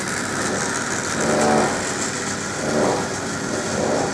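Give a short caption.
Rivarossi D245 model diesel locomotive running on its track, with the motor and gearing humming and the wheels rolling on the rails.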